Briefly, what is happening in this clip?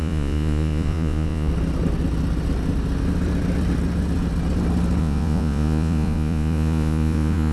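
Harley-Davidson Road Glide's Milwaukee-Eight 114 V-twin with an aftermarket D&D 2-into-1 exhaust, heard from the rider's seat while pulling away from a stop.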